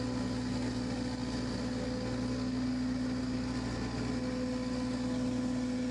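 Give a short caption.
Truck-mounted street sweeper at work, its engine and sweeping gear running with a steady droning hum.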